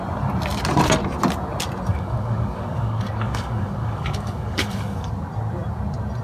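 A car door clunks loudly about a second in, followed by a few light clicks, over a steady low hum.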